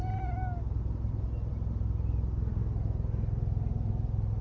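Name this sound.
cat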